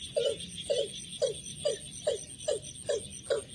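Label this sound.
bird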